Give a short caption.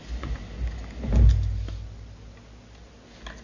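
Baseball trading cards being handled and flipped through by hand: faint clicks and rustles of card stock.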